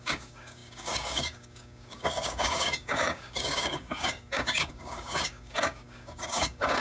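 Metal spoon scraping and skimming crusty dross off molten zinc in a metal crucible: a string of rasping scrapes broken by several sharp metallic clinks.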